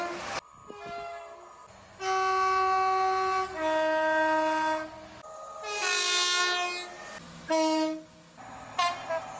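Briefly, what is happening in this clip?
A rapid series of British train horns from several different trains, mostly two-tone blasts that alternate a higher and a lower note, with some single held notes. The blasts come in short clips that are cut off abruptly one after another.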